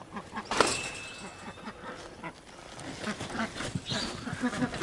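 Ducks quacking inside a wire-mesh coop as it is moved on a hand trolley, with clanks and rattles from the trolley and mesh frame; a loud knock about a second in.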